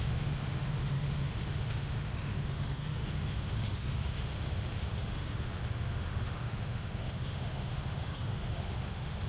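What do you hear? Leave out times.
Garden ambience: a steady low background rumble with birds chirping.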